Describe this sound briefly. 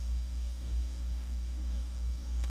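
Loud, steady electrical mains hum with its overtones, running under the recording.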